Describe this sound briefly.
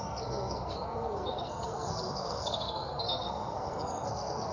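Songbirds chirping and trilling throughout over a steady low background hum.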